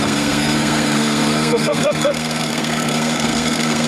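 Rossi .45 two-stroke glow engine on a model flying wing running steadily, sounding good.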